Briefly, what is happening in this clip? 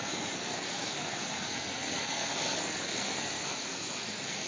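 Fast, turbulent river water rushing and churning in whitewater: a steady, even rushing noise.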